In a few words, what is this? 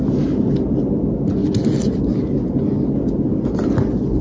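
desk handling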